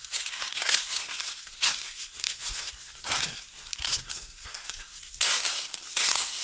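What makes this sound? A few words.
footsteps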